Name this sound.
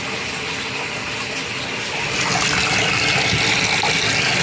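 running water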